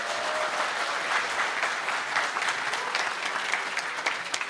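An audience applauding: many hands clapping together, steady throughout.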